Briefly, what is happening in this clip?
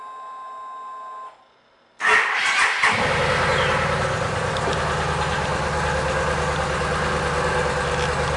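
Yamaha V Star 950's ignition switched on with a click.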